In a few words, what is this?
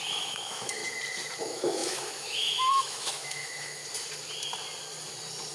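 animal calls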